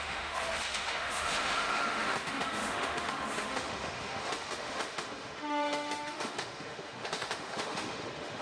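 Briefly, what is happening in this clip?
Express train hauled by a WAP-4 electric locomotive passing close by at speed, its coaches' wheels beating a rhythmic clickety-clack over the rail joints.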